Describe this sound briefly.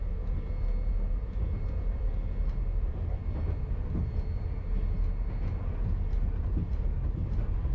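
Hankai Tramway streetcar running along its track, heard from inside the car: a steady low rumble of wheels on rail with repeated clicks from the rail joints.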